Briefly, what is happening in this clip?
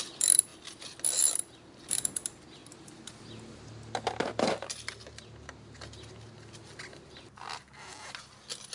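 Hand ratchet wrench clicking in short quick runs, with clinks of metal tools, as the bolts of a scooter's variator (CVT) cover are worked loose.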